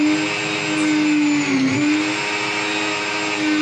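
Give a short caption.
Dremel rotary tool running steadily at high speed, spinning a brass lock key pin that is being drilled hollow with a small hand-held pin-vise bit.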